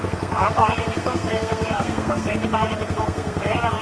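Motorcycle engines idling at a standstill, a steady rapid even pulsing that holds without revving.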